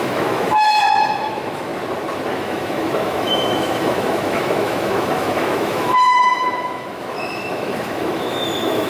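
Steady rumbling subway-station background noise, broken twice by a short, loud, pitched signal tone: once about a second in and again about six seconds in.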